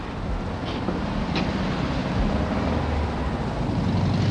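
Steady low rumble and hiss of background noise, with a few faint clicks.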